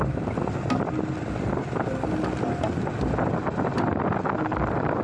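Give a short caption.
Heavy wind buffeting the microphone while travelling along a gravel road, over the rumble of a moving vehicle, with scattered short knocks from bumps.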